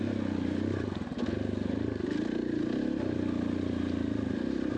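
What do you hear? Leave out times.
KTM 500 XCF-W dirt bike's single-cylinder four-stroke engine running on a trail ride, revs rising and falling with the throttle. A few sharp clicks and rattles from the trail are mixed in.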